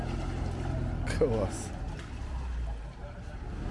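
Small cargo motorboat's engine running at low speed, a steady low hum as the boat passes close by.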